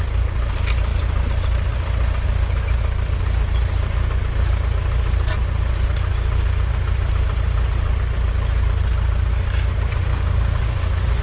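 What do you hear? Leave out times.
1968 International Harvester B275's 2.3-litre four-cylinder diesel engine running steadily while the tractor pulls a two-furrow trailed plough through the soil.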